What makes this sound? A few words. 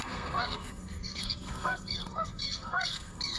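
goose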